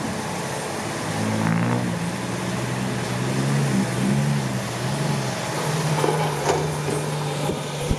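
Heavy diesel engine working under load, its pitch rising and falling for several seconds, then settling to a steady note. A short sharp knock comes near the end.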